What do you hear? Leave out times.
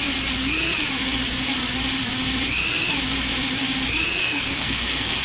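A small handheld rotary tool polishing a watch case back: a steady motor whine that briefly rises in pitch several times.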